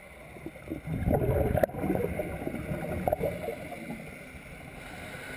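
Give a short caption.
Scuba diver's exhaled bubbles from the regulator gurgling and rumbling, heard underwater through the camera housing.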